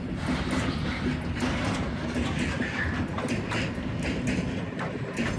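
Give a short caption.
Freight train of bulk-powder tank wagons rolling slowly past close by: a steady rumble of steel wheels on the rails, with repeated clicks and knocks as the wheelsets cross the rail joints.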